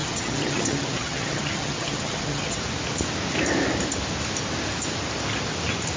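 Cat licking a man's head, grooming his hair: faint, irregular clicks of the tongue, about one or two a second.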